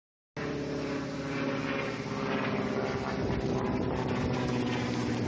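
A motor vehicle's engine running with a steady low hum at an unchanging pitch, growing slightly louder.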